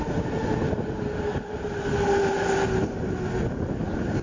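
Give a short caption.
JR East E353 series electric express train running slowly past along the platform as it pulls in and decelerates. A steady rolling rumble runs under a whine that falls slowly in pitch as the train slows.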